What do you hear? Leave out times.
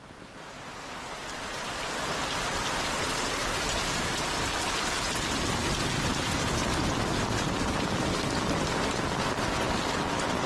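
Heavy rain falling steadily.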